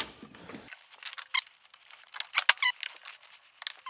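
Hands handling a power box, its cables and a plastic mounting plate: scattered small clicks and knocks with a few short squeaks.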